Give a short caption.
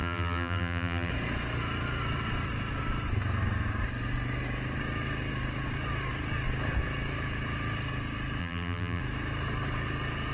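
Suzuki KingQuad 750 ATV's single-cylinder engine running at a steady trail-riding pace, its pitch drifting gently up and down, with a few short sharp knocks along the way.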